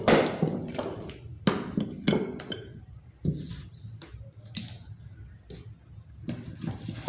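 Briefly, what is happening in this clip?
Wooden sticks, pebbles and small plastic pieces knocking and clattering as they are picked up and set down in a pile on a cloth-covered table, in a string of short irregular knocks.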